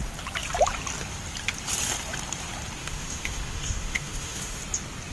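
Soft splashing and dripping of water as a gill net and its float line are fed by hand into shallow water, with a slightly louder splash about one and a half seconds in and a few small ticks.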